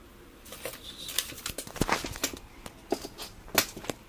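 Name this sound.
paper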